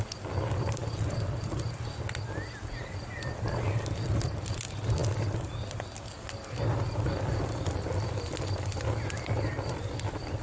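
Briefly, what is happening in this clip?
Wood campfire crackling, with scattered sharp pops over a steady low rumble. A faint, high, pulsing insect trill, like a cricket's, runs steadily behind it.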